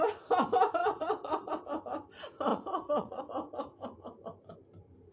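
A woman's held vowel sound, rising in pitch, breaks into a rapid run of laughter, about five pulses a second, that fades out over about four seconds.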